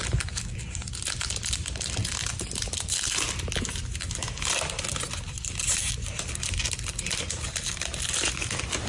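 Wrapper of a Topps baseball card pack crinkling and tearing as it is opened by hand, with irregular crackles throughout and a few louder rips, followed by the cards being handled.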